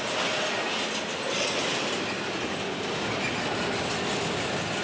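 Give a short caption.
Double-stack intermodal freight train's well cars rolling past.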